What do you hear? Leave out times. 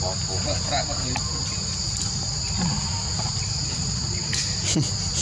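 Steady, high-pitched chorus of insects.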